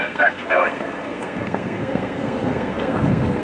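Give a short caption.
A horse whinnying.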